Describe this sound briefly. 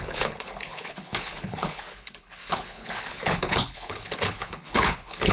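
Cardboard packaging tray with a plastic toy wheel loader strapped to it being handled: irregular rustling, scraping and sharp little knocks of cardboard and plastic.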